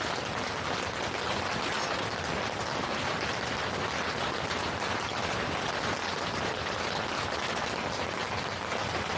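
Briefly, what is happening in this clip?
Heavy rain falling steadily on the tent, a dense, even crackle of countless drops without a break.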